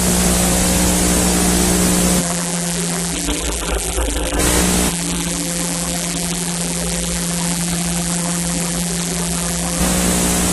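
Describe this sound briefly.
Steady electrical hum with a constant hiss of line noise, no speech or race sounds.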